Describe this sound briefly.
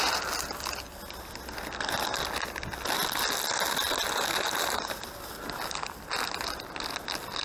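Plastic film and a plastic rubbish bag crinkling and crackling as litter is gathered up in gloved hands and stuffed into the bag, in several bursts.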